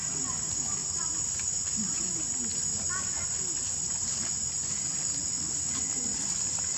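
Steady, high-pitched drone of insects, unbroken throughout, with a few faint short calls over it.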